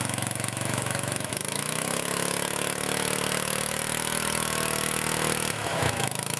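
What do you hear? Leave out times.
Modified riding lawn mower's engine, exhausting through an open upright stack, labouring through deep mud. Its revs swell up and sag back down in about three long surges, with brief drops in between as it bogs.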